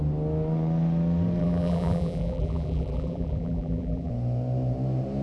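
A motor vehicle's engine running loudly and steadily, its pitch rising slowly as it gathers speed.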